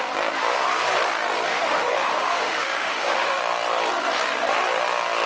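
Two motorcycle engines revving hard as the bikes circle inside a steel-mesh globe of death, their pitches rising and falling in overlapping waves with each lap.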